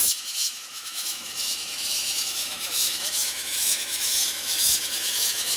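Live steam jetting from the open ball valve of an electric steam boiler, built up to about 50 PSI at 145 °C: a loud hiss that drops to a softer, uneven hiss about half a second in.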